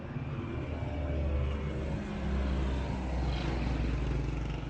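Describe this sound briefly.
Street traffic.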